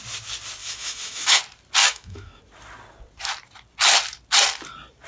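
Roasted peanuts rubbed and tossed in a metal tray to shed their papery skins. A faint, steady rubbing comes first, then several short, sharp rustling swishes.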